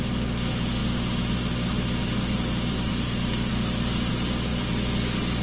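Steady low hum with a faint hiss underneath: background room tone picked up by the microphone, with no events in it.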